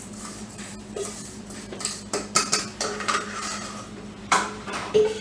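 Stainless steel mixing bowl knocking and scraping against a glass pie dish as crumbs are tipped out: a string of light clinks and knocks, then louder clatters near the end as the bowl, with a spoon in it, is set down on the counter.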